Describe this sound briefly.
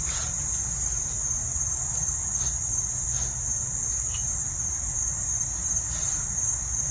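Steady high-pitched chorus of night insects, an unbroken trill.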